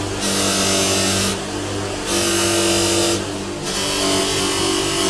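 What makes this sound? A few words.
bench grinder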